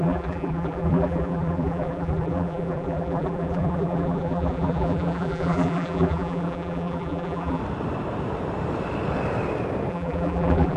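Steady rush of wind and road noise from a motorcycle moving at speed.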